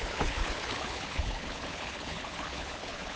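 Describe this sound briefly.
Steady rushing noise.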